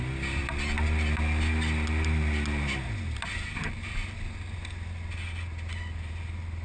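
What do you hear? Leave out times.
Side-by-side UTV engine running at a low, steady speed.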